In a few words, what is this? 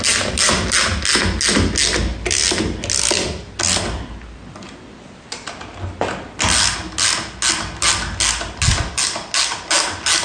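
ratchet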